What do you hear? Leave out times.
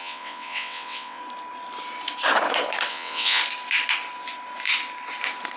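Paper airplane crinkling as a toddler's hands handle and fold it.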